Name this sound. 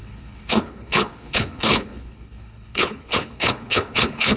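impact driver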